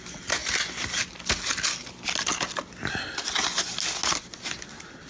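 Cardboard-and-plastic retail packaging being handled, with scattered crinkles and sharp clicks; the loudest snap comes a little past the middle.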